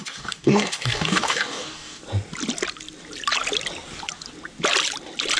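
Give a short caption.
Shallow lake water splashing and sloshing in short, irregular bursts.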